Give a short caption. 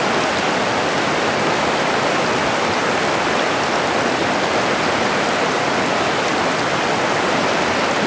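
River rapids: a steady rush of water tumbling over rocks, with no breaks or changes.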